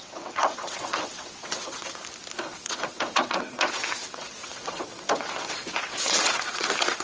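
Hands working at a car's trunk lid and rear wing: scattered small clicks, knocks and rustles, with one sharper click about four and a half seconds in.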